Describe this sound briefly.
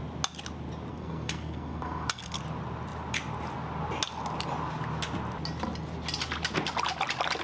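Boiled eggs being handled in water.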